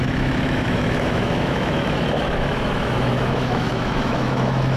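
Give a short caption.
Isuzu MU-X's diesel engine pulling steadily in low range up a rocky track, with stones cracking and popping under the tyres as it passes close by.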